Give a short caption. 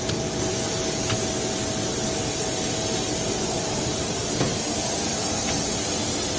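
Plastic straw extrusion machine running: a steady mechanical hum and whirr from the extruder's geared drive motor. A faint steady whine comes and goes, and a couple of sharp knocks stand out.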